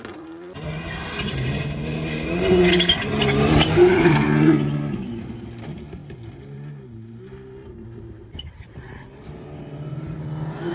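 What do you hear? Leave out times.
Škoda Fabia Rally2 rally car's turbocharged four-cylinder engine revving hard, pitch climbing and dropping through gear changes.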